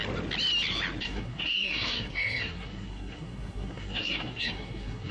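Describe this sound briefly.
Birds calling.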